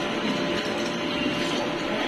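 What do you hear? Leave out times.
Water running from a tube nozzle into a plastic bottle, a steady rushing and splashing stream, with a faint steady hum under it.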